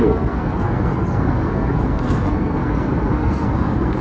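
Steady low outdoor background rumble picked up by a phone's microphone, with no distinct events; a word trails off right at the start.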